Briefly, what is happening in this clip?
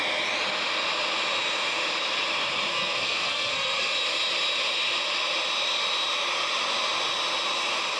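Twin jet engines of a Boeing 787 taxiing at low thrust: a steady turbine whine over a broad rush.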